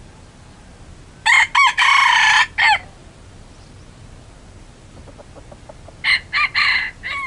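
Red junglefowl (wild chicken) rooster crowing twice: a loud crow about one and a half seconds in, then a shorter, quieter crow about five seconds later.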